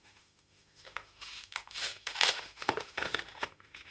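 A small packaging packet being torn open and crinkled by hand, starting about a second in.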